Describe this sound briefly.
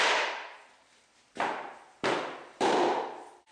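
Rubber mallet striking bamboo click-lock floorboards to tap their joints closed. There are about ten blows at uneven spacing, each a sharp knock that fades away.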